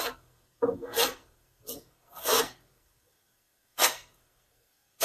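Filler spreader scraping through body filler (bog) in about seven short, separate strokes with pauses between: the filler being worked and scooped up ready to spread.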